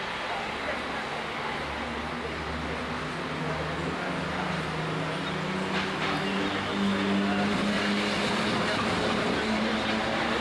L'Aquila, Villa Comunale - 2017-05-22 09-Villa Comunale
L'Aquila AQ, Italy, 22 May 2017, 15:57